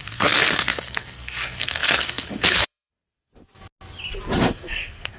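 Deer nosing the camera up close: loud breathy sniffs right at the microphone, mixed with sharp clicks and scrapes of its muzzle against the housing. The sound cuts to dead silence for about a second near the middle, then more sniffing follows.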